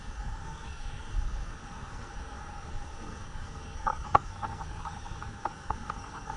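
Wind rumbling on an outdoor microphone, with a bird's quick run of short chirps a little past halfway through.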